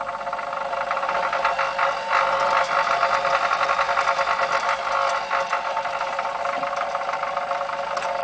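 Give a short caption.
Electric spinning machine (BEP-3) running, its motor and flyer making a steady whirring hum. It is switched off and on with clicks.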